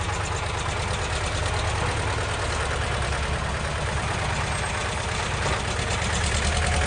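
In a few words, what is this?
engine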